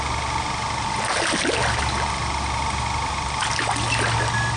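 Water splashing in two short bouts, a louder splash about a second in and a smaller one near the end, over a steady low background hum.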